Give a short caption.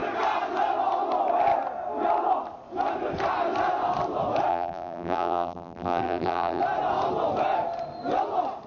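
A large protest crowd chanting and shouting together, many voices at once, loud and continuous, with brief dips between phrases.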